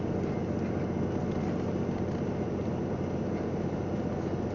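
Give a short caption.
Onboard running sound of a KiHa 182-40 diesel railcar of the KiHa 183 series, its DML30HSI diesel engine and wheels on the rail making a steady drone.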